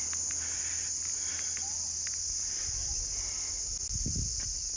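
A steady, high-pitched shrill chorus of insects carrying on without a break, with some low rumbling in the second half.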